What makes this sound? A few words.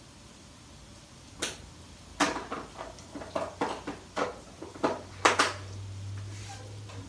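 knocking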